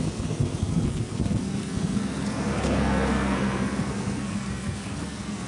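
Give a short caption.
Heavy rain falling steadily.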